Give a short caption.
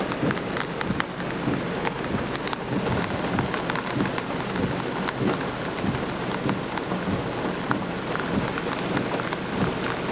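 Heavy rain falling on a car, a dense, steady patter of drops on the body and windows.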